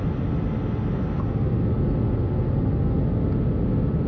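Steady cabin noise inside an Airbus A320-214 in flight: a low, even rush of airflow and engine drone from its CFM56 engines, with a faint steady hum above it.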